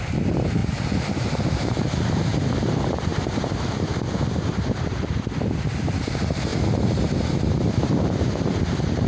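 Surf washing up over a pebble beach, with wind rumbling on the microphone.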